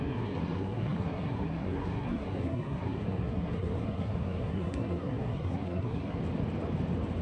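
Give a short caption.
Steady running noise inside the cabin of an N700-series Shinkansen: a constant low rumble of wheels on rail and rushing air, with no change in pitch or loudness.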